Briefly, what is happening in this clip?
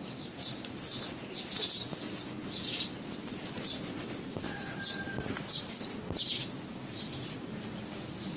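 Small birds chirping over and over in short, high calls.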